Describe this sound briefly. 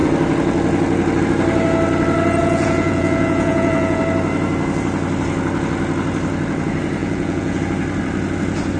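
Freight train rolling away along the track, its steady low rumble fading. The DE 24000 diesel locomotive's horn sounds in the distance in long blasts.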